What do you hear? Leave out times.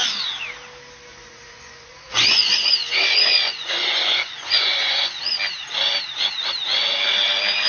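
Freshly restored small Makita electric hand drill test-run in two spells.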